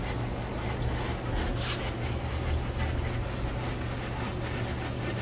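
Steady low hum of an air conditioner running, with one sharp click about two seconds in.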